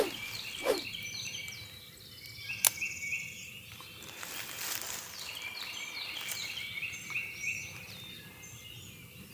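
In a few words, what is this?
songbird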